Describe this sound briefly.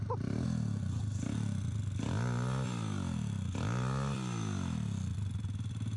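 MRF 140 pit bike's 140 cc four-stroke single revved hard while stuck in deep mud, its rear wheel spinning.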